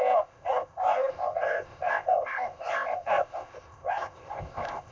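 Beagles baying on a rabbit hunt: quick, repeated short yelping cries, about three a second, from hounds giving voice as they run the rabbit's trail.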